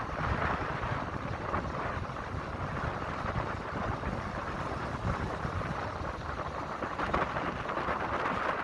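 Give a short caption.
Wind buffeting the microphone and road noise from a vehicle moving along a paved road, rising and falling in small swells.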